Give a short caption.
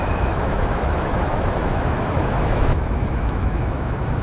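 Night insect chorus: a steady, high cricket trill.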